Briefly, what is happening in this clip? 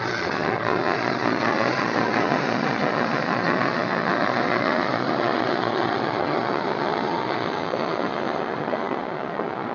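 Narrow-gauge steam train passing close by.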